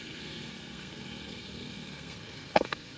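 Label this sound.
motor scooter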